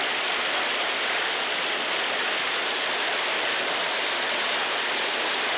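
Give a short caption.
Hail and heavy rain falling on polycarbonate roof tiles: a loud, dense, steady clatter.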